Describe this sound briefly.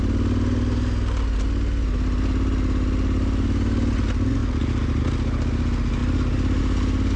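KTM 1290 Super Adventure R's V-twin engine running steadily as the bike is ridden along a dirt trail. Its pitch dips and rises slightly a few times with the throttle, under a steady rushing noise.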